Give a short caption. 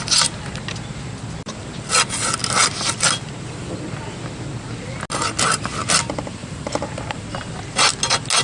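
Hilsa fish being cut into ring pieces on a boti, a curved blade fixed upright on a wooden base: short scraping, rasping strokes as the fish is pressed through the blade, coming in several separate bursts.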